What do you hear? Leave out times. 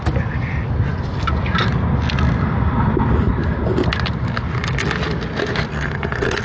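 Handling noise in an engine bay: a hand and the camera brushing and scraping against rubber coolant hoses, with many irregular clicks and small rattles as fingers reach down for the coolant temperature sensor's connector. A low, even rumble runs underneath.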